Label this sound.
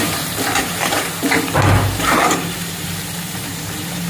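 frying pan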